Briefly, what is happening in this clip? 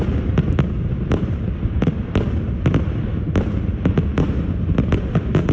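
Fireworks display.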